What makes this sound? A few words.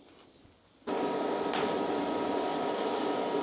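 hammer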